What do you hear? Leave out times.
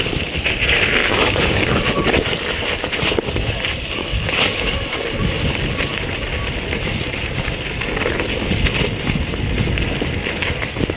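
Mountain bike riding over a snowy, rocky dirt trail: steady rumble of the tyres and rattle of the bike, picked up by a handlebar-mounted camera, with occasional sharp knocks.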